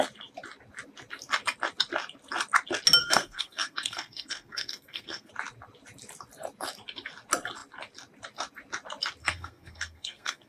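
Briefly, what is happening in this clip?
Close-up eating sounds: chewing with many wet smacks and clicks of the lips and mouth, irregular and without words.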